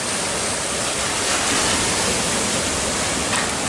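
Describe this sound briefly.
Sea surf washing over shoreline boulders.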